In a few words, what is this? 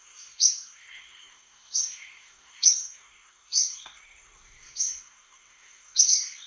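bird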